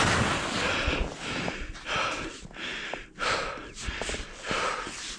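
Skis swishing through deep fresh powder in quick linked turns, a hiss that swells and fades about once a second, with the skier's hard breathing and wind on the microphone.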